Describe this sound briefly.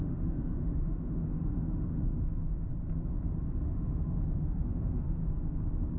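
Mazda Roadster (ND) driving, heard from the car: steady engine and road rumble.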